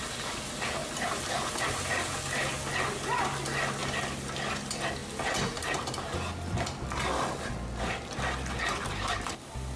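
A wooden spatula stirring and scraping yogurt through a thick onion-masala gravy in a nonstick pan, in a run of short, uneven strokes.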